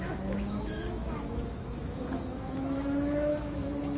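Insects chirring steadily and faintly in the surrounding forest.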